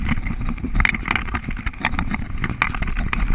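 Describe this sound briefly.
Mountain bike being ridden fast over a dirt forest singletrack, heard from a GoPro mounted on the rider: a steady low rumble of tyres on dirt and air rushing past, broken by frequent sharp clicks and rattles from the bike jolting over roots and bumps.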